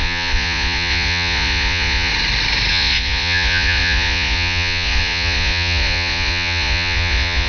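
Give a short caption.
Racing kart engine running hard on track, heard close up from an onboard camera, with a heavy low rumble of wind on the microphone underneath.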